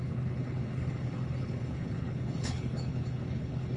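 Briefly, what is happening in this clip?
Tractor engine running steadily at idle.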